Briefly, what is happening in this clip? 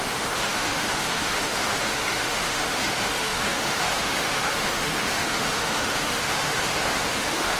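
Steady rain falling, an even, unbroken hiss that neither swells nor fades.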